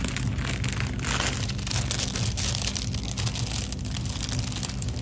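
Clear cellophane treat bag crinkling as it is handled, over a steady low hum.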